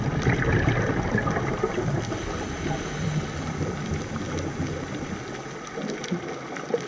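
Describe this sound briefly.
Underwater water noise picked up by a dive camera: a continuous rushing wash that swells and fades in stretches, with a deeper rumble at times.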